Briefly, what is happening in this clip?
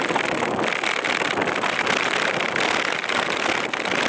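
Wind and road noise on the microphone of a camera riding on a moving bicycle: a steady loud rush with constant small crackles and buffets.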